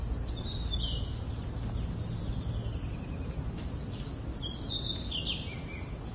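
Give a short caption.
Tropical forest ambience: a dense, steady high-pitched drone of insects.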